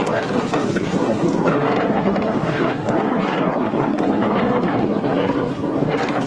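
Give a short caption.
Strong wind buffeting the microphone over splashing water as a small hammerhead shark writhes against the side of a kayak.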